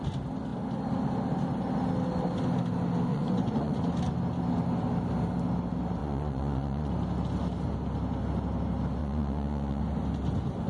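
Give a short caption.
Engine and road noise from a moving vehicle, heard from inside it.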